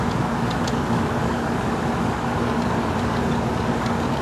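Steady mechanical drone with a constant low hum, unchanging throughout, and a few faint light ticks now and then.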